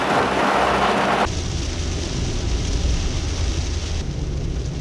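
Steady hiss of heavy rain that cuts off abruptly about one and a half seconds in. It gives way to the low rumble of a car driving on a wet road, heard from inside the cabin.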